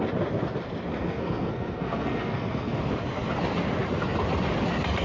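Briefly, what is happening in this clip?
JR Marine Liner electric rapid trains running past on the rails.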